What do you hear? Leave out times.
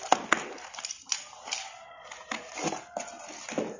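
Brown packing tape being picked at, peeled and torn off a small cardboard parcel by hand.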